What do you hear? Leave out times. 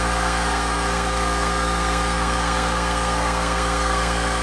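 A machine running steadily with a loud constant hum and hiss, pulsing quickly and evenly, with no change in speed or level.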